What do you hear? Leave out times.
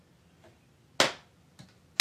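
A few sharp clicks and taps from small hand-held objects being handled. There are about five of them.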